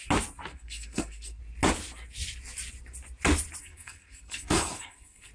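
Four sharp knocks about a second and a half apart, with lighter clicks and rustling between them.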